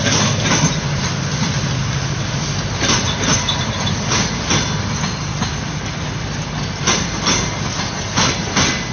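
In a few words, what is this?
passenger train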